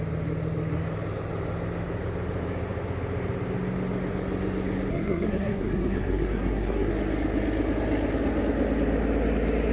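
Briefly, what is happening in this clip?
Sri Lanka Railways S10 diesel multiple unit's engine running steadily at idle.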